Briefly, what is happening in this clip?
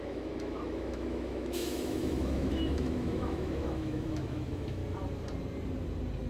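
A bus engine running while the bus is under way, heard from inside the passenger saloon.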